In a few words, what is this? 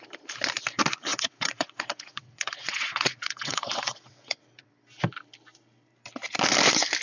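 foil wrapper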